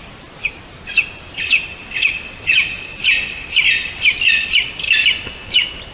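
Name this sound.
eagle chick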